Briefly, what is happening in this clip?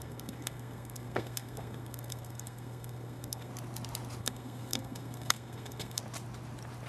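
Wood fire crackling and popping under a cast-iron pot, with sharp irregular pops throughout.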